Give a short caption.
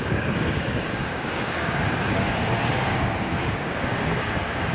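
Road noise heard while riding a bicycle in city traffic: wind rushing over the action camera's microphone and vehicles going by.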